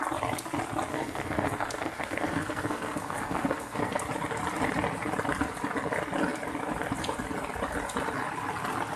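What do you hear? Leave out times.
Heavy rain falling steadily.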